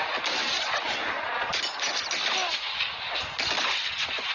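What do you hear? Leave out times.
Film battle soundtrack: sustained rapid gunfire in a forest firefight, shots cracking close together almost without pause.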